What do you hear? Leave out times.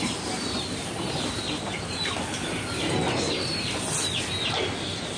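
Mostly quiet eating sounds: a few faint clinks of metal forks against plates as noodles are twirled and eaten, with a few faint bird chirps in the background.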